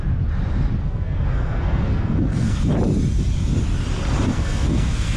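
Strong gusty wind buffeting the action camera's microphone, over the rolling rumble of BMX tyres on an asphalt pump track. The wind noise is loudest throughout, with a brief swell about two and a half seconds in.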